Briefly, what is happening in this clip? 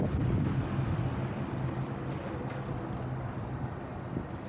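Wind buffeting the microphone over a low, steady rumble of city traffic.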